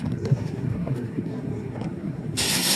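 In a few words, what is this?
aerosol spray can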